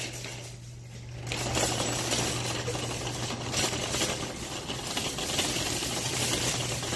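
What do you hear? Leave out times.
Metal shopping cart rattling and clattering as it is pushed across a hard store floor, with a few sharper clanks, over a steady low hum.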